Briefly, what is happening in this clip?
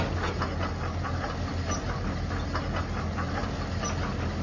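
Heavy diesel engine sound of RC construction models, a bulldozer and an excavator, running steadily with a rapid knocking chug.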